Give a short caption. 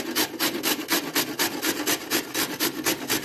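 Radish being grated on a stainless-steel box grater.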